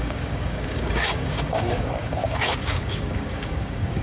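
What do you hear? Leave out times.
Outdoor background rumble of traffic.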